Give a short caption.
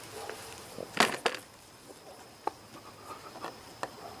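Handling noise from the camera and air gun.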